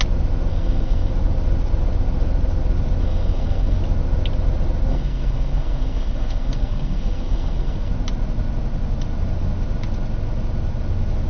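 A steady low rumble with a faint hum above it and a few faint ticks scattered through it.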